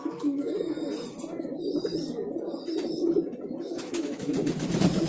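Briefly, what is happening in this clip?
Racing pigeons cooing continuously, mixed with splashing and wing-flapping as they bathe in a shallow bowl of water.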